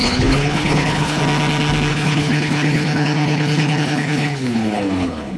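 Motorcycle engine revved up and held at steady high revs, then dropping off and fading out near the end.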